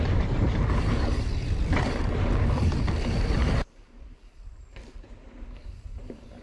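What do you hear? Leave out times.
Wind buffeting the microphone and tyre roar from a Scott Spark RC full-suspension mountain bike riding fast down a dirt trail, with occasional sharp knocks from the bike over bumps.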